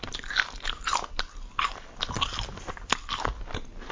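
A person biting and chewing latiao, spicy gluten snack strips, with irregular crisp crunches and clicks.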